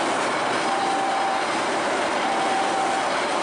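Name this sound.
crossing alarm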